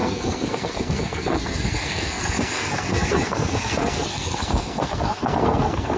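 Wind buffeting the microphone in uneven gusts, over small waves washing up the sand.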